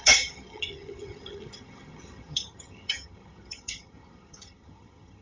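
Spoons and chopsticks clinking against ceramic bowls and plates while people eat: a sharp clink about a third of half a second in, then half a dozen lighter clicks spread over the next few seconds.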